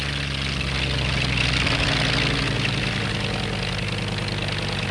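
Helicopter engine and rotor running steadily, a low drone that swells over the first second or so.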